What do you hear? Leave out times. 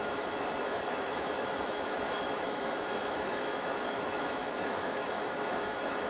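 20 W fiber laser engraver marking a logo onto an aluminium drink can: a steady hissing buzz with several high, fixed whining tones running through it, without a break.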